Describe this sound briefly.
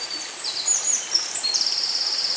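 Shallow forest stream running steadily over stones.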